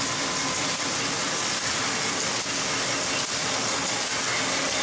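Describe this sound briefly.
Paper bag making machine running at speed: a steady mechanical din with a constant low hum as rollers and belts feed the paper bag tubes through.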